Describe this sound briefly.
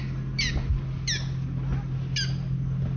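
A bird calling: about six short calls, each falling sharply in pitch, in quick succession.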